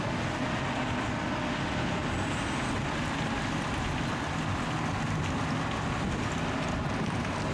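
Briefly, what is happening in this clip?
Liebherr R974B crawler excavator's diesel engine running steadily under load as it digs and loads rock.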